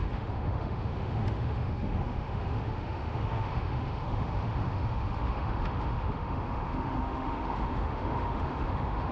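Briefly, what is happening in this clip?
Wind rumbling on the microphone of a moving bicycle along with street traffic noise.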